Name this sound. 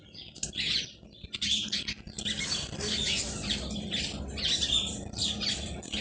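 birds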